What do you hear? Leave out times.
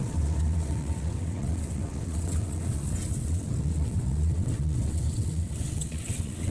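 Car engine and tyre noise heard from inside the cabin while driving on wet pavement: a steady low rumble under tyre hiss.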